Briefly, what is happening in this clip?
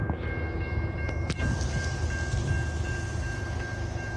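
Approaching diesel freight train with a steady low rumble.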